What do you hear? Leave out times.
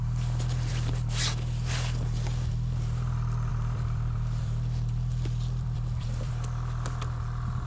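Snowmobile engine running steadily at an even pitch as the sled moves along, with a few brief scraping and rustling sounds.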